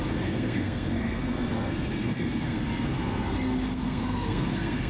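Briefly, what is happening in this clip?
ETR 460 Frecciabianca electric tilting train pulling out past the platform.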